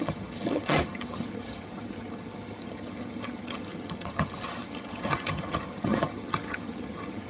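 Fingers handling beaded nylon bracelet cord while tying a sliding knot: soft rustles and light clicks, with one sharp click about half a second in.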